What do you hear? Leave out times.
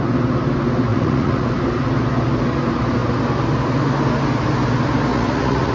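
Steady mechanical hum of a metro station's escalators and machinery.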